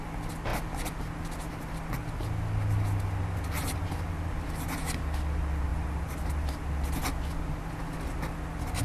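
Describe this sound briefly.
Fine-tip pen writing cursive on lined notebook paper: quiet scratching of the nib across the page, with scattered light ticks as the tip lifts and touches down. A faint steady low hum sits underneath.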